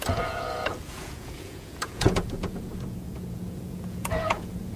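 Spinning reel whirring as line is cranked in, in short spells about half a second in and again around four seconds in, with a few sharp clicks.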